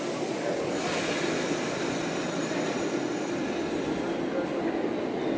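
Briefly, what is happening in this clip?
New York City subway train pulling out along the platform.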